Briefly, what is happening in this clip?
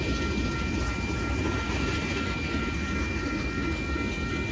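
Freight train cars rolling steadily through a grade crossing.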